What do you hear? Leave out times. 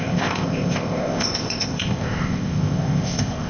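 Metal parts and hand tools clinking and knocking against a disassembled small motorcycle engine as the cylinder block is set down and a spanner is worked on the engine case: scattered, irregular taps.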